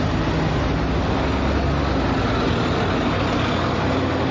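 Double-decker bus engine running as the bus pulls away from the stop, with road traffic noise around it; the engine note shifts about two seconds in.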